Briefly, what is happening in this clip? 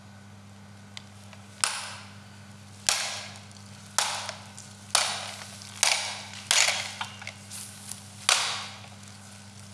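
Small hammer striking a hard object: seven sharp blows that come closer together. Quieter handling and rustling follow.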